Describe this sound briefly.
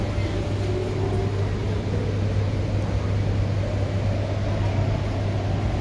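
MTR K-Train electric multiple unit heard from inside the carriage as it pulls away: a steady low hum and rumble.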